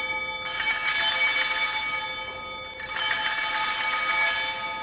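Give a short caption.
Altar (sanctus) bells, a cluster of small bells, shaken at the elevation of the host during the consecration.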